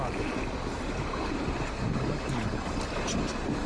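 River water rushing around a raft, with wind buffeting the microphone.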